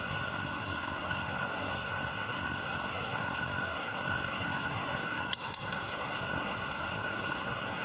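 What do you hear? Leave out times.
Repaired drill press running steadily with a high whine from its motor and drive while the bit bores into a flat steel strip.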